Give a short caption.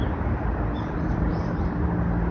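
Outdoor background ambience: a steady low rumble.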